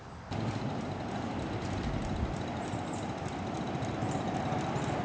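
1-inch-scale live steam train running along its track with a full load of riders: a steady, dense rushing noise of the locomotive and rolling cars that starts abruptly about half a second in and grows slowly louder.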